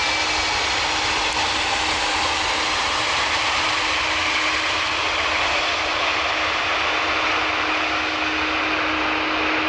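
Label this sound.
jet engine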